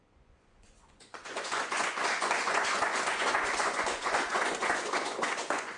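A small audience applauding. The clapping builds about half a second in, holds, then dies away near the end into a few last separate claps.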